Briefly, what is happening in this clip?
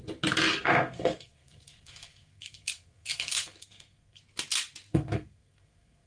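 Electrician's hand tools working on wiring.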